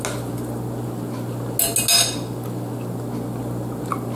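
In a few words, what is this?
cutlery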